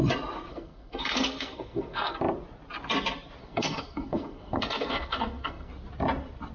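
Irregular sharp metal clicks and clinks of a wrench on an A/C refrigerant line fitting as it is tightened onto a Vintage Air condenser.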